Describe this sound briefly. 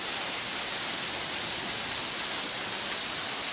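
Heavy wind-driven rain of a storm, a steady even hiss with no breaks.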